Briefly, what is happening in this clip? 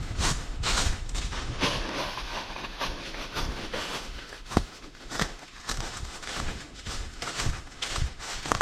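Hikers' footsteps on a forest trail.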